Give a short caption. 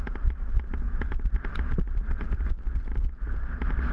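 Mountain bike rolling fast over a rough dirt trail, heard through a handlebar-mounted camera: dense rattling and knocking from the bumps over a steady low rumble.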